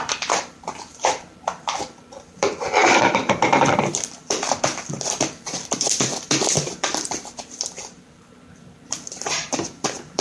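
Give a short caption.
Homemade white-glue and borax slime, still slightly sticky, being squeezed and kneaded by hand and pulled out of a plastic tub. It makes a dense run of small wet clicks and squelches.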